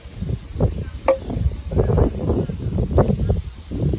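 Handling noise from an aluminium bicycle seat post being turned over in the hand, with one sharp click about a second in. Insects keep up a thin, steady, high drone behind it.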